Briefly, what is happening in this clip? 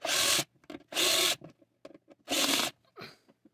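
Cordless drill-driver run in a series of short bursts, backing screws out of a stove's sheet-metal base plate. Before that, sheet-metal panels are handled and rubbed together.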